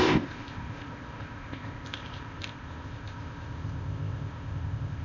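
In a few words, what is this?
person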